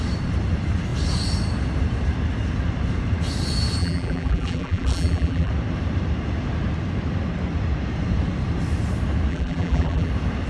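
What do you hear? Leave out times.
A slow BNSF intermodal freight train's cars rolling past, with a steady low rumble of wheels on rail.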